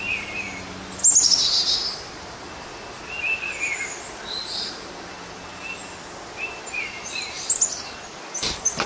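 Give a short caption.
Small birds chirping repeatedly in the background.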